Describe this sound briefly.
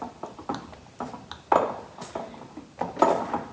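Hand-pump dish soap dispenser pressed over and over to fill a tablespoon, making an uneven run of small clicks and knocks.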